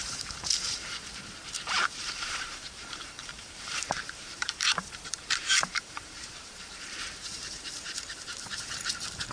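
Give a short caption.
Footsteps crunching and brushing through dry grass on stony ground, with scattered sharp crunches and scrapes.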